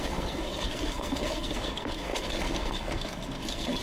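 Mountain bike tyres rolling over dry fallen leaves and dirt, with irregular crackles and snaps over a steady low rumble.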